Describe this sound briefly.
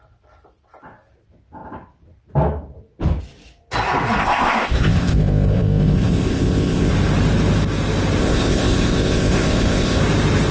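A couple of short knocks.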